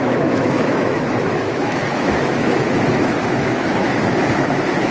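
Water rushing steadily down a concrete reservoir spillway and churning into white water at its foot.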